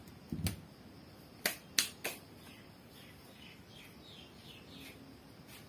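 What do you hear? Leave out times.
Plastic portable USB blender bottle handled and set down on a glass counter top: a few dull knocks.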